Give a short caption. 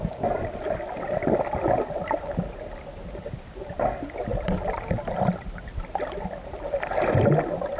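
Muffled underwater water noise picked up by a submerged camera: water movement and gurgling, with irregular short clicks and swishes.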